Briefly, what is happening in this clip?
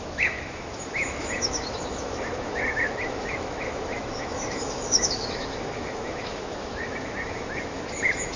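Forest ambience with birds singing over a steady background hiss.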